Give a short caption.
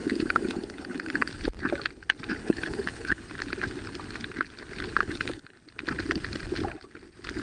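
Underwater sound heard through a camera held below the surface over a coral reef: a dense, steady crackle of many tiny clicks over a rushing noise. It dips briefly several times.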